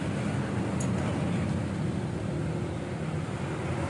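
Steady low rumble of street traffic with motor engines running, and one brief sharp click about a second in.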